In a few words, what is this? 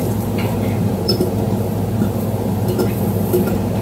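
glass jar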